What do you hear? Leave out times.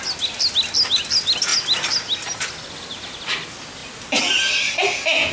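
Birds chirping in a quick series of short, falling high chirps.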